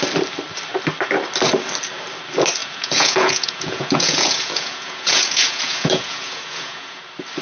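Plastic shrink wrap crinkling in irregular bursts as it is pulled off a cardboard box, with the box knocking and sliding against the table, quieter near the end.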